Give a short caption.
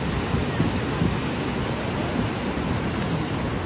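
Flooded river in spate, its muddy torrent rushing past as a loud, steady wash of water noise, with occasional short low thumps.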